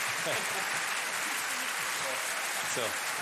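Studio audience applauding steadily, a dense even clapping throughout.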